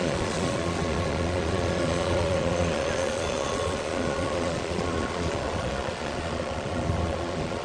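Tracked tractor's 100 hp engine running steadily as it drives a rotary tiller through waterlogged mud, with a thin whine over the rumble.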